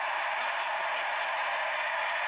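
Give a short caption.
Large arena crowd cheering in reaction to a put-down, a loud, steady wall of voices with no single voice standing out.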